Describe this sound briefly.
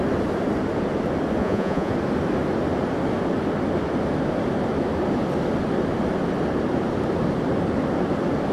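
Steady rushing of a fast, wide river flowing past rocks.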